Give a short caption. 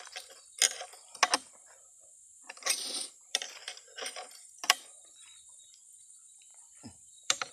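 Round file rasping across the cutters of a Stihl 070 chainsaw chain in short separate strokes, with sharp metallic clicks of file and chain links between them.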